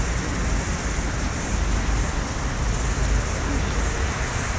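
Steady outdoor background noise with a heavy low rumble and no distinct strikes.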